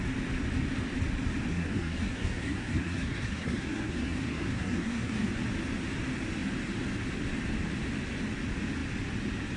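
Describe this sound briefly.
Freight train passing at close range.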